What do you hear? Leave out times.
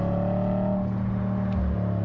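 Audi RS5's naturally aspirated 4.2-litre V8, ABT-remapped, through a Capristo exhaust, heard close at the tailpipe under hard acceleration.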